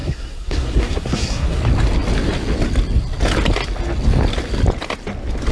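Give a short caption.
Mountain bike ridden fast down a dirt trail: knobby tyres rumbling over the ground and wind buffeting the camera microphone.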